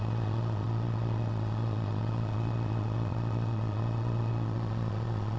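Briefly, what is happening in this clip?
Heavy wrecker's diesel engine running steadily with a deep, even hum while its winch pulls the ditched semi tractor.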